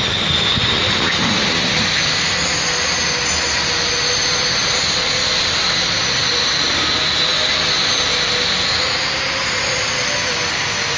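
Steady mechanical whirring with a held high-pitched whine, running evenly throughout.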